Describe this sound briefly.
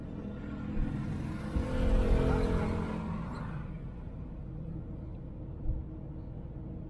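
Steady road and engine rumble inside a Suzuki Jimny driving on a town street, with a few short thumps, typical of the wheels hitting bumps or potholes.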